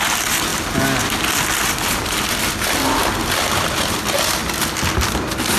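Crumpled packing paper crinkling and rustling irregularly as it is unwrapped by hand from a glass item and handled in a cardboard box.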